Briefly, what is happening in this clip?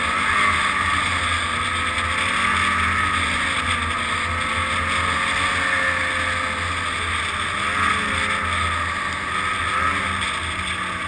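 Snowmobile engine running at speed, close up on the sled itself, its pitch rising and falling as the throttle changes, with wind rushing over the microphone.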